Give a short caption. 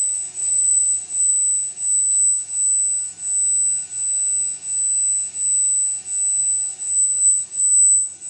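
Rexroth servo motor running on a test bench under drive power.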